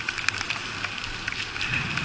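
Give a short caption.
Bicycle tyres hissing on wet asphalt, with many small clicks and rattles from the bike running over the rough, broken road surface.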